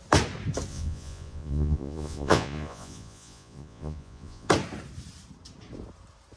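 A long-handled digging tool swung overhead and struck into the ground: three heavy strikes about two seconds apart, with lighter knocks and scraping between them.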